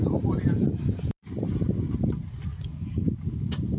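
Low rumble of wind buffeting a phone's microphone, with the sound dropping out for a moment just over a second in.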